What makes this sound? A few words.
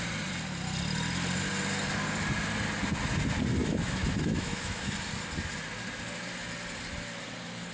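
utility vehicle engine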